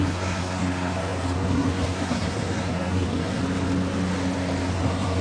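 A small boat's engine running steadily under way, a constant low drone, over the rush of water and wind as the boat crosses rough seas.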